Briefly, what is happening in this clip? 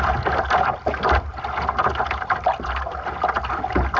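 Water rushing and splashing along the hull of a small sailing dinghy under way, with a steady, uneven rumble of wind on the microphone.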